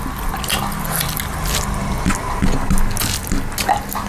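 Close-up mouth sounds of eating rice and chicken curry by hand: chewing and wet smacking, heard as a scatter of short sharp clicks.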